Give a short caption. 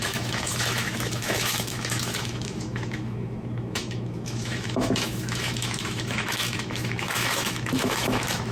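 Plastic vacuum packaging crinkling and rustling as a slab of pork belly is worked out of it by gloved hands, with a few sharper snaps among the rustling.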